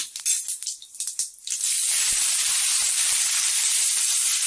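Water poured into a pan of hot oil with a tempering of mustard seeds, curry leaves and green chillies: after a few crackles, a sudden loud hiss about two seconds in that holds steady as the water turns to steam.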